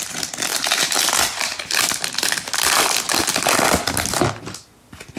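Foil wrapper of a Panini Select football card pack crinkling and tearing as it is opened by hand, with several louder stretches of crackle; it stops about a second before the end.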